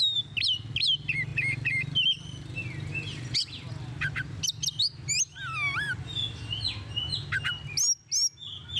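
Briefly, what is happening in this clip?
Oriental magpie-robin singing loudly and almost without pause: a rapid stream of sharp, whistled notes and quick rising and falling phrases.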